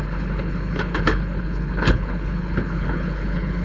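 Diesel engine of a JCB backhoe loader running steadily as it digs, with a few sharp knocks, the clearest about one and two seconds in.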